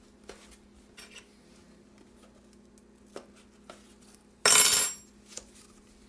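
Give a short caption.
Tapping, clinking and scraping of a metal spoon against a cardboard Borax box and kitchen containers as the box's spout is pried open.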